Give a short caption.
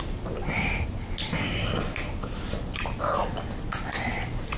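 Close-up mouth sounds of eating a mouthful of fufu with peanut butter soup: chewing, wet lip smacks and sucking as fingers are licked, with about seven sharp smacking clicks spread through.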